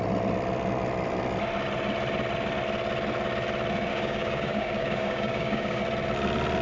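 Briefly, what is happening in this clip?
Yamaha 6 hp two-stroke outboard motor running steadily with its lower unit in a test drum of water, the propeller churning the water.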